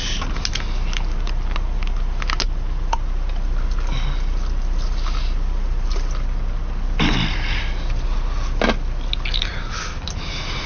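Low steady rumble of an idling truck, with scattered clicks, scrapes and rustling from food and utensils being handled close by.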